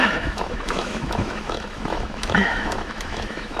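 Mountain bike grinding up a sandy climb: tyres crunching through loose sand with scattered clicks and knocks from the bike. Over it the rider breathes hard, with short voiced grunts of effort.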